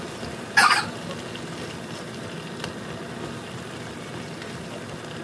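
Jjajang ramen noodles and sauce simmering in a frying pan, a steady sizzle, while chopsticks stir and lift them. A brief louder sound about half a second in.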